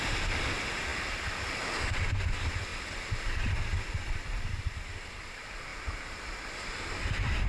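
Ocean surf washing and breaking against the rocks of a jetty, with wind buffeting the microphone in low gusts about one and a half seconds in and again near the end.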